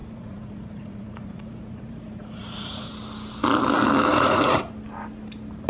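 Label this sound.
breath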